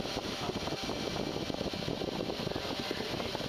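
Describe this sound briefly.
CNC router milling a copper-clad circuit board with a 0.38 mm three-flute tapered stub end mill. The spindle runs steadily and loudly as the cutter is fed along the traces at 46 inches per minute.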